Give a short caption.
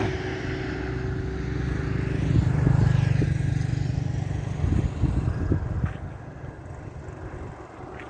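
Traffic on a two-lane highway: a road vehicle passing close by.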